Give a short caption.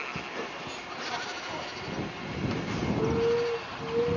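A heritage railway train approaching.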